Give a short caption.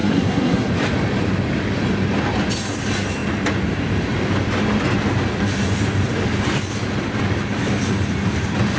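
Freight train cars, covered hoppers and tank cars, rolling past with a steady low rumble, scattered wheel clanks and brief high-pitched wheel squeals.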